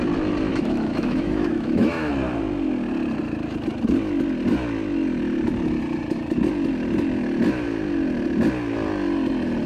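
Yamaha YZ250 two-stroke single running through an FMF Gold Series Fatty expansion-chamber pipe as the bike is ridden, the revs rising and falling over and over as the throttle is worked. Scattered clatter sounds over the engine.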